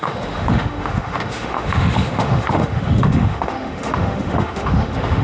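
Horses' hooves clip-clopping at a walk on a dirt path, an irregular run of hoof strikes from more than one horse.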